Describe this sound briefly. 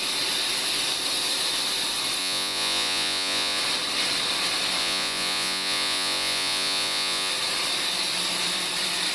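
Table band sawmill running steadily, its band blade ripping wooden planks lengthwise as they are fed by hand: a continuous hiss with a high steady tone over it.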